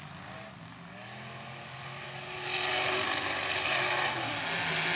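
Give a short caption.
Big-block mega truck engines revving hard on a dirt race course, the pitch climbing and falling as the throttle opens and closes.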